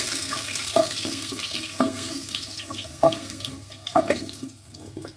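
Hot oil sizzling in a wok as fried pieces of taro and sweet potato are lifted out one by one with a wooden spatula, with short clacks of the spatula about once a second. The sizzle dies down toward the end as the pan empties.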